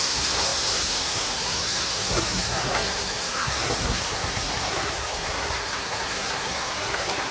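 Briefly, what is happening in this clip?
Steady hiss of wind and river water lapping at the bank.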